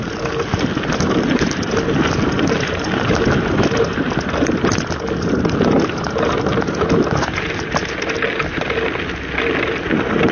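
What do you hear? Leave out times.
Wheels and dogs' paws crunching steadily over a gravel road as two harnessed dogs pull a dog-powered rig along at a trot.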